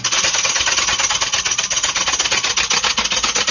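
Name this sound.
hydraulic press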